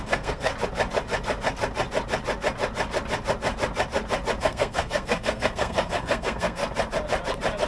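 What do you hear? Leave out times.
Chaff cutter (toka) chopping green fodder.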